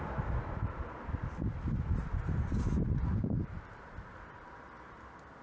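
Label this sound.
draining water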